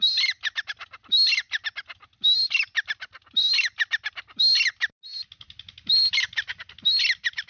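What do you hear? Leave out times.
A teetar (francolin) calling.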